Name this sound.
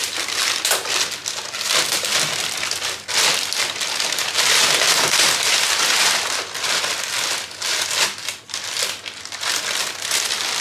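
plastic bag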